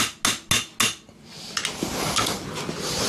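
Hammer tapping a 4 mm hex key into a rounded-out socket-head bolt: five sharp metal strikes, about four a second, then quieter scraping and a couple of clicks as the key is worked.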